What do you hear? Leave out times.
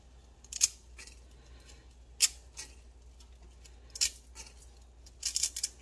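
Dry angel hair pasta being snapped by hand into short pieces over a stainless steel pot.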